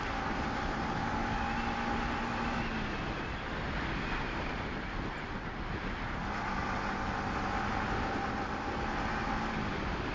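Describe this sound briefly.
Yamaha MT-15's single-cylinder engine through its stock exhaust, running at steady revs on the move, under a constant rush of wind and road noise.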